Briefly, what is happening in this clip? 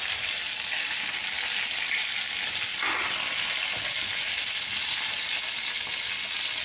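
Fish pieces frying in oil in a pan: a steady, loud sizzle.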